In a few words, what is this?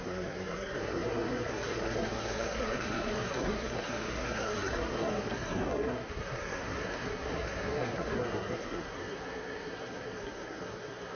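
scooter engine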